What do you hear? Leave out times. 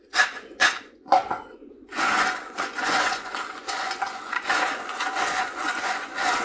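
Crisp fried banana chips rattled and tossed in a steel bowl to coat them with seasoning.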